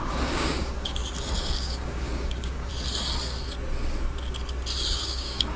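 Small spatula spreading thermal paste across a hair straightener's metal heater plate: a few soft scraping strokes, each under a second.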